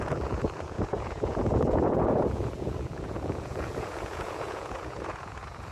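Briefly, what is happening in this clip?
Vintage Japanese cast-iron pedestal fan running on its highest speed, its airflow buffeting the microphone as a loud rush of wind noise.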